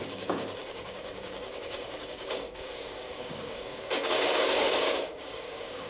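Steady faint hiss, with a loud burst of rushing hiss lasting about a second just past the middle and a few faint clicks before it.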